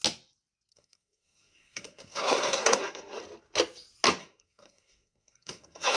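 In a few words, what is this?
fingerboard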